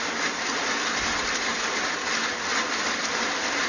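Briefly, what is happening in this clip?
Crushed ice grinding and rattling against copper ice-cream canisters that are turned and stirred by hand in tubs of ice, churning old-style artisanal gelato.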